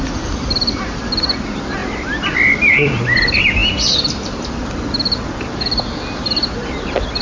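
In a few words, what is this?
birds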